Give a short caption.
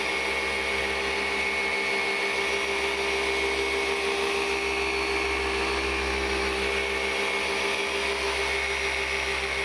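Flex 3401 VRG dual-action polisher running steadily, its motor giving a hum with a high whine above it, as a white foam pad works fine machine polish into the clear coat. This is the finishing polish step after scratch removal.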